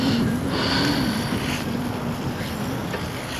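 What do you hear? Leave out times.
Inline skate wheels rolling steadily over wet asphalt, a continuous rushing noise with a faint low hum.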